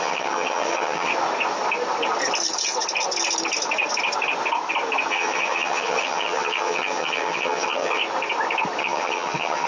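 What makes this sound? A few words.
model dragline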